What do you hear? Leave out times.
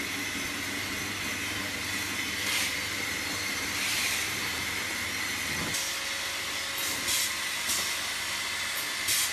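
Automatic liquid filling and capping line running: a steady mechanical hum and hiss with a constant high whine, and occasional short clicks.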